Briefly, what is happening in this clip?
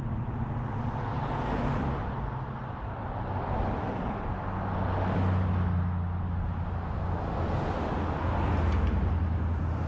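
A line of cars driving past one after another.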